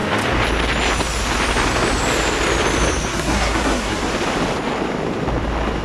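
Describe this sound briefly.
Wind buffeting the microphone: a steady rushing noise with an uneven low rumble that comes and goes in gusts.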